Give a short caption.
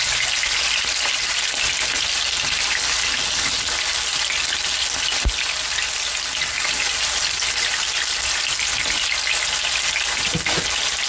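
Breaded pork schnitzels shallow-frying in hot oil in a pan, a steady dense sizzle and crackle.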